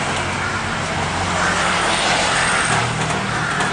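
Road traffic noise: motor vehicle engines running steadily with a low hum.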